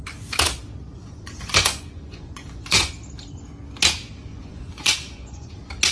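Acrohome 2.6 m aluminium telescopic ladder being collapsed section by section: six sharp metallic clacks, about one a second, as each released rung section drops and closes onto the one below.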